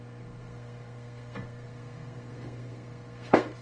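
Small carving knife paring slivers off hard wood: a faint short snick about one and a half seconds in and a sharper, louder one near the end. A steady electrical hum runs underneath.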